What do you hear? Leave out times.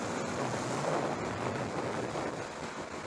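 Wind rushing over the microphone on a moving motorcycle.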